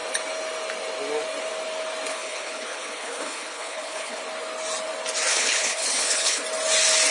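Home-built bee vacuum running with a steady whine and hiss as its hose nozzle is worked over honeycomb to suck up honey bees. In the second half the rushing hiss grows louder twice.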